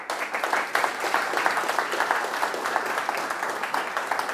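Audience applauding: many hands clapping, starting at once and holding steady.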